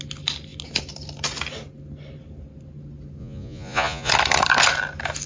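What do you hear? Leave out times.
Thin printed plastic wrapper being torn and peeled off a miniature toy, with crackly crinkling.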